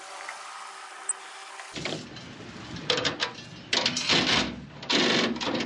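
A bow-mounted electric trolling motor whines steadily. About one and a half seconds in, an anchor goes over the bow and its chain and line rattle out in irregular bursts, with a boat engine running low underneath.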